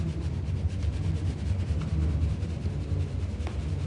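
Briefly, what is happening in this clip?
Fine powdered cleanser and baking soda being sifted through a plastic colander shaken over a bowl: a soft, rapid rubbing and rattling hiss of powder streaming through the holes.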